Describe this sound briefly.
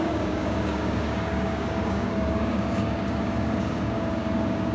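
Engine-driven hydraulic power unit of a pipe-bursting rig running steadily, a constant drone with a steady whine on top, as it drives the hydraulic cable puller.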